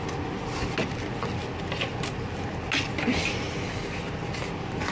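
Handling noise: a few light taps and paper-and-cardboard rustles as a stiff die-cut cardboard display and papers are moved, the sharpest tap about three seconds in, over a steady low room hum.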